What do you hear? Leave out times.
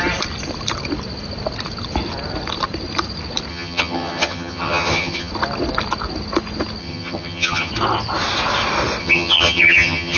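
Close-up eating sounds: irregular chewing, lip smacks and sucking on meat and bone.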